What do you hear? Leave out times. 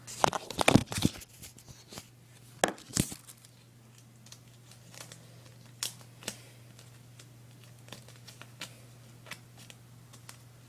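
Duct tape being torn and handled in a series of separate short rips, crinkles and clicks.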